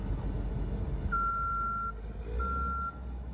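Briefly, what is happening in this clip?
Diesel engine of a Champion 740 motor grader working through snow.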